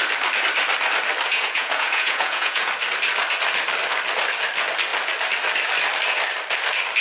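Plastic shaker bottle of water being shaken hard and fast to dissolve a powdered drink mix: a dense, steady rattle of sloshing liquid.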